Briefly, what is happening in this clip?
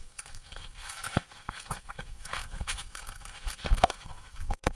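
A handheld camera's microphone knocked and rubbed as the camera is jostled against clothing: a run of irregular clicks and knocks.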